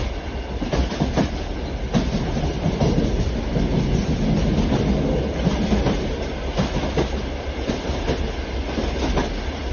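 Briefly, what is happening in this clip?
Large-scale electric model trains rolling along the track.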